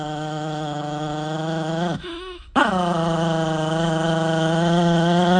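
A chihuahua vocalizing in two long, steady-pitched drawn-out sounds, with a short break about halfway through, the dog's 'talking'.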